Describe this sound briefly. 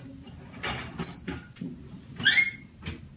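African grey parrot giving a few short calls.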